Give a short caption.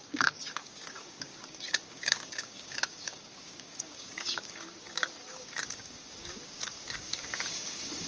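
Puppies eating dry dog kibble off a concrete floor, chewing the pellets with many irregular, sharp crunches.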